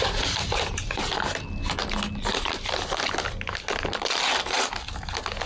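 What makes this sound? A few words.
paper bag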